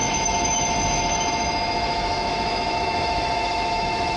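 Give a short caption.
Electric train running through a station.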